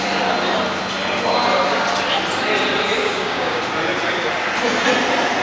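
Indistinct voices of people talking, with no clear words.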